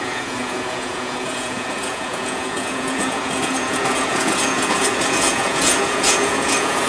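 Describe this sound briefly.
Wagons of an engineering track-renewal train rolling slowly past, their steel wheels squealing high-pitched on the rails. A rattle of clicks from wheels over rail joints comes first.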